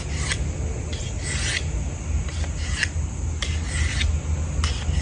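Knife blade drawn in short strokes across a hand-held sharpener: a series of separate rasping scrapes at uneven intervals.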